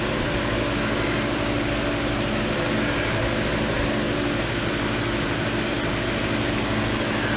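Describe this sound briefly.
A steady machine hum with a few fixed tones runs throughout. Over it come a few soft, brief taps and knocks from small wooden model parts being handled and pinned.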